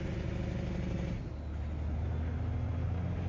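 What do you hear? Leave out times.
Detroit Diesel Series 60 12.7 L inline-six in a Western Star dump truck pulling on the road, heard from inside the cab.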